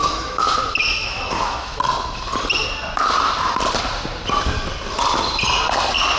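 Pickleball rally: paddles striking the hollow plastic ball in sharp pops, about five hits a second or so apart, with sneakers squeaking on the court between shots.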